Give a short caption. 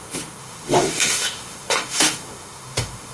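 Playing cards being flipped face up and laid down on a felt table: a scattered series of about nine short, sharp snaps and clicks.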